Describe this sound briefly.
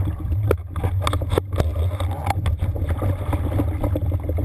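Underwater sound through a camera housing: a steady low drone with irregular crackles and sharp knocks from water and handling of the line.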